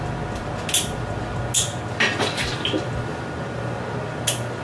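Grooming scissors snipping dog hair: a few sharp metallic snips about a second apart, with a short quick run of snips and clatter about two seconds in, over a low steady hum.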